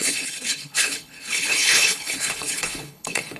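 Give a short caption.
Scattered light metal clicks and taps.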